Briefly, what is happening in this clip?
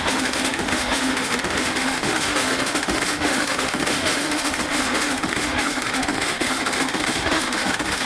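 Automatic chain-making machine running, a dense, steady metallic clatter as it bends steel wire into chain links.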